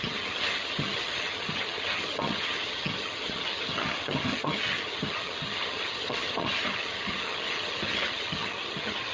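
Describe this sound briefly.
Shredded cabbage, carrot and red bell pepper sautéing in a wide metal wok: a steady sizzle.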